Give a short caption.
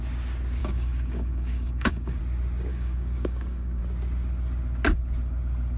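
2018 GMC Sierra 2500HD pickup's engine idling with a steady low hum, heard inside the cab.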